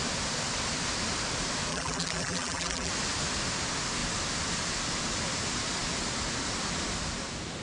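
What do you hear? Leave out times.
Waterfall rushing: a steady, loud wash of falling water.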